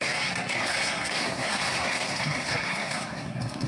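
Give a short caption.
Metal shopping cart rolling over asphalt, its wheels rumbling and the wire basket rattling.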